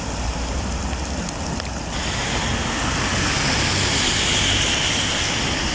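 Steady outdoor background noise, a windy hiss over a low rumble. About two seconds in, the rumble drops away and it switches abruptly to a brighter, hissier noise.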